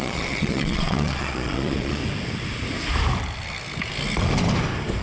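BMX bike rolling over wooden park ramps: a steady rumble of tyres on the ramp surface with wind buffeting the microphone. There are a few low thumps about half a second in and again near the end, as the bike hits transitions.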